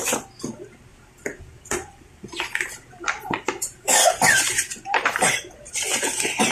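Paper rustling in irregular bursts as a booklet-style instruction manual is taken from a cardboard box and its pages are flipped, with the loudest rustle about four seconds in.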